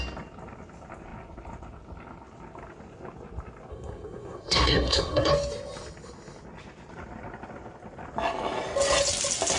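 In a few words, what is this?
frying food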